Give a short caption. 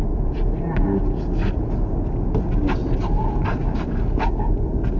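Pickup basketball play.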